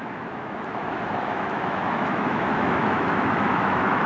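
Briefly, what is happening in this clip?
Tesla Model S electric car rolling slowly forward with nobody inside, driving itself under its Summon feature.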